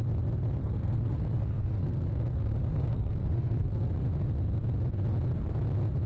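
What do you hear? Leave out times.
A steady, loud low rumble picked up by an outdoor nest camera's microphone.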